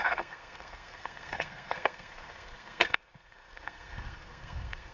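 Clothing, gear and brush rustling close to the microphone as an airsoft player pushes through undergrowth. A few light clicks come about one and a half to two seconds in, and one sharp snap about three seconds in is the loudest sound.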